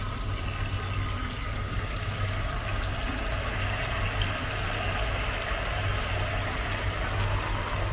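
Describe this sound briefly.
Pomegranate sauce poured from a small saucepan into a hot frying pan, sizzling and bubbling around chicken pieces in butter and oil.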